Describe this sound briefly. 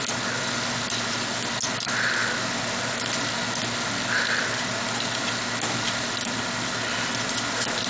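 Small, light metallic ticks and scrapes of a thin screwdriver nudging a retainer half into place inside a Stanadyne Roosa Master rotary diesel injection pump, irregularly spaced over a low steady hum.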